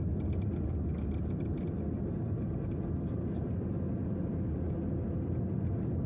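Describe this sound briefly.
Steady low rumble of a car's engine and tyres while driving along a paved road.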